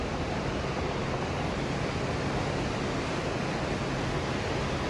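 Whitewater river rapids rushing, a steady, unbroken noise of fast water over rocks.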